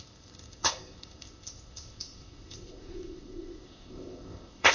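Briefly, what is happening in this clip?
Chicken pieces frying in hot oil, sizzling with scattered crackles and spits, while a perforated steel skimmer lifts them out.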